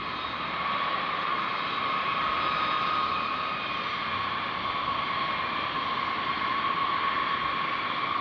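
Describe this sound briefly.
Turbofan jet engines of B-52H Stratofortress bombers running at low taxi power.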